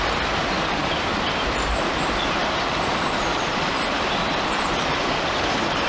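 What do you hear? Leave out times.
A small stream rushing over stones and a low weir, its steady noise growing slowly louder.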